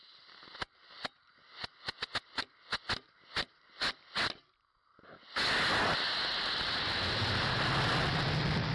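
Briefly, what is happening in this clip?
Model rocket igniter sputtering: a rising hiss broken by a dozen or so sharp pops and cracks.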